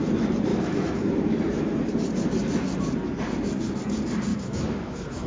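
Nail file or buffer being rubbed over fingernails in rapid, repeated strokes, shaping and smoothing the dip-powder nails.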